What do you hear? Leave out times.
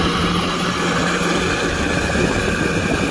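Kubota M6040SU tractor's four-cylinder diesel engine running under load while its rotavator churns through wet paddy mud.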